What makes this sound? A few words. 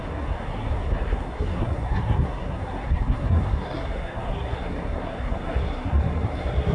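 bird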